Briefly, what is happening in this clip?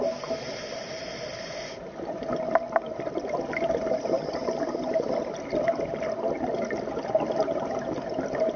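Scuba diver breathing underwater through a regulator.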